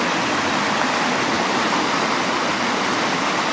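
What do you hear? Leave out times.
A steady, even rushing noise with no separate sounds in it.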